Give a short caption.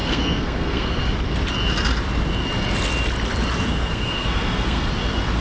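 Wind buffeting the microphone over river water, with splashing as a cast net is hauled dripping out of the water, gathered and thrown back in.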